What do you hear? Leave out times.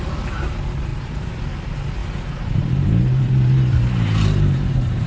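Traffic noise inside a car as it slows to a stop, recorded by its dashcam: a steady low rumble of engine and road.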